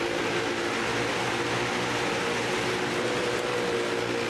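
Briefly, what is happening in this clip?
Engines of small Maruti hatchback cars, with a motorcycle, running hard and revving as they circle the vertical wooden wall of a well-of-death ride. The engine note rises and falls steadily.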